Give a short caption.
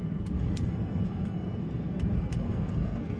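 Cabin noise of a Boeing 737-800 taxiing: the CFM56-7B engines at idle with the aircraft rolling, a steady low rumble with a few steady whine tones over it. Scattered light ticks and rattles come through now and then.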